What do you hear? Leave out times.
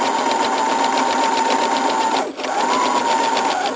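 Electric domestic sewing machine stitching a patchwork seam at slow speed.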